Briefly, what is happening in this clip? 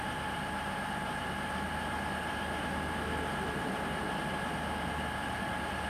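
InterCity 125 (HST) Class 43 diesel power cars pulling a train out of the station.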